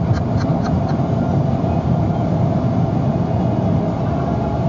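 Steady road and engine noise inside a moving car's cabin at highway speed, with a quick run of light ticks in the first second.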